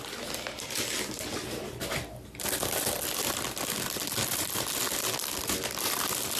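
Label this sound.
plastic bag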